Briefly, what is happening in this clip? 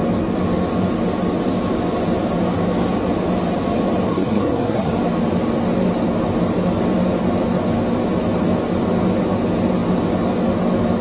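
Steady roar and hum of a glassworking furnace's burner and blowers.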